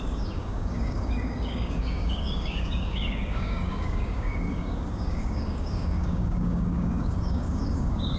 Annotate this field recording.
Trying out a new Primo EM172 boundary mic, hand held, in a local wood at 6pm on a Friday evening. A busy road, 1 Km away on the right (due South), is taking holiday makers to the coast for the weekend. The ever present aircraft are heading to and fro the three main london airports. No wonder the Muntjac deer is sounding a bit cheesed off. Pip power from an LS-10. Shortly after making the recording I was chased home by a heavy rain shower.